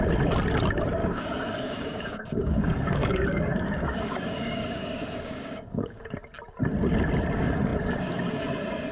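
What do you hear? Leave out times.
Scuba diver breathing through an Atomic regulator underwater.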